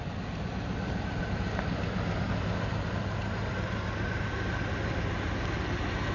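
Class A motorhome engine running steadily, with an exhaust leak that is getting worse and worse.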